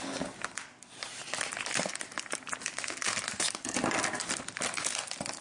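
Plastic packaging and an anti-static bag crinkling and crackling as hands pull a circuit board out of it. The crackles come in dense, irregular bursts, with a brief lull about a second in.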